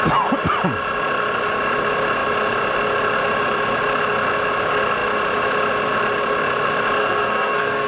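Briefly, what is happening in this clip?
A steady mechanical hum with several constant tones, like a machine running.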